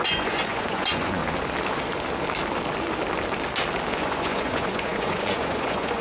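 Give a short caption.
Pork kimchi stew bubbling and sizzling in a wide sotttukkeong lid pan over a fire.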